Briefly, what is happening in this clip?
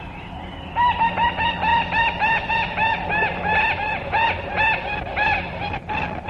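A flock of long-tailed parakeets calling noisily.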